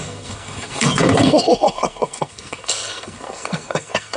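A quick run of sharp clicks and knocks about a second in, and a few lighter ones near the end, as a John Deere G5 display is handled against its mounting bracket.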